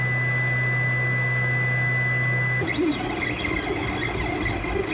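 Creality Ender 3 3D printer's stepper motors running as it moves a pen over paper. A steady hum with a thin high whine gives way about three seconds in to a quieter, noisier whine that wavers in pitch as the carriage traces curves.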